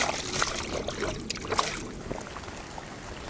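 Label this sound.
water splashing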